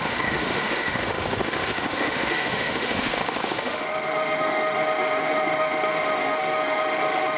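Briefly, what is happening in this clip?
Helicopter running close by, a loud, steady rushing noise.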